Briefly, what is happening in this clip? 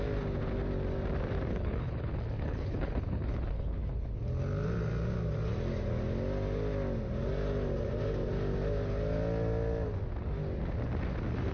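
Side-by-side UTV engine heard from inside the cab while driving a dirt trail.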